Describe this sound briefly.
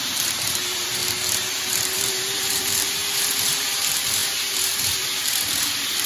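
Model 583 series train running along track: a steady rolling hiss and crackle from the wheels on the rails.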